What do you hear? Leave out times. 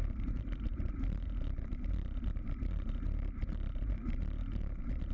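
Wind buffeting the microphone of a camera on a moving bicycle: a steady low rumble with no breaks.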